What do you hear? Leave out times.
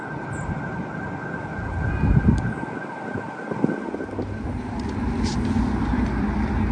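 Distant city traffic rumble.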